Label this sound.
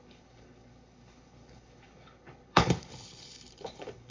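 faucet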